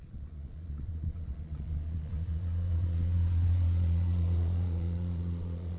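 A motor vehicle passing by: a low engine rumble that swells to its loudest around the middle and then fades away.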